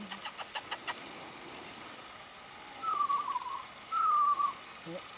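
Rainforest ambience: a steady high-pitched insect drone, a quick run of six clicks about half a second in, then two short falling whistled calls from an animal in the trees, the second one louder.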